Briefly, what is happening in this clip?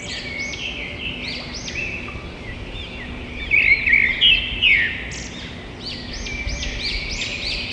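Small birds chirping and calling continuously, with four louder bursts of quick, rapid chirps spread through the stretch.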